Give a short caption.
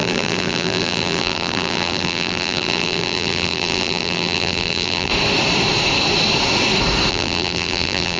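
Steady jet turbine whine, as of jet engines idling, with high-pitched tones over a constant rush of noise.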